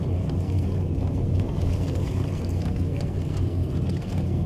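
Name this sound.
engine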